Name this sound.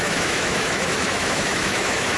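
stream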